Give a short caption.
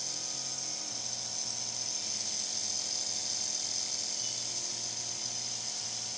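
Compressor nebulizer running with a steady mechanical hum and hiss, misting a dose of Duolin mixed with saline.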